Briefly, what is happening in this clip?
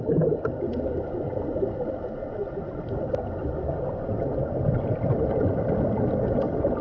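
Muffled underwater sound of scuba diving: a diver breathing through a regulator, with rumbling, gurgling bubbles from the exhalations and short stretches of hiss from the inhalations.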